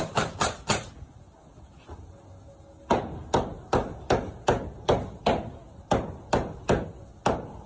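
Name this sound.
nail gun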